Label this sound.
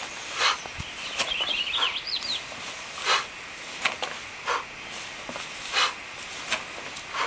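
mace swing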